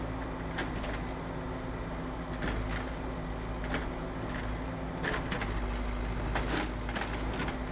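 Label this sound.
engine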